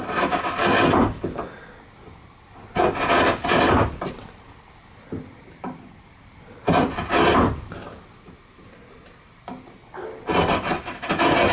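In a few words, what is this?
hand saw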